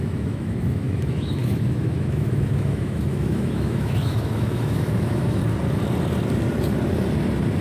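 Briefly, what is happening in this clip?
Distant road traffic: a steady low rumble, with a few faint, short rising chirps above it.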